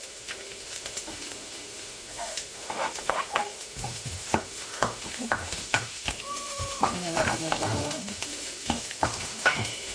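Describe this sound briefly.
Sliced onions sizzling as they fry in olive oil in a stainless steel pan, with a wooden spoon scraping and tapping against the pan now and then as they are stirred.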